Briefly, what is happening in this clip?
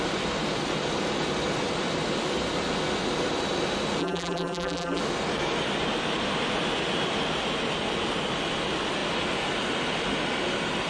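Steady flight-deck noise of an Airbus A330 in descent: an even rush of airflow and air-conditioning with no break or change in level.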